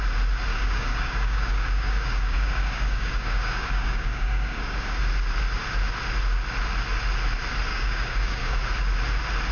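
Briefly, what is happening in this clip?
Honda VTX1300's V-twin engine running steadily at cruising speed, mixed with steady wind rush over the handlebar-mounted camera's microphone.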